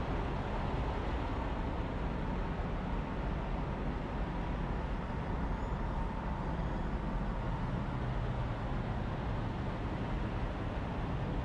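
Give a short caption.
Steady low rumble of idling diesel semi trucks, an even noise with no single event standing out.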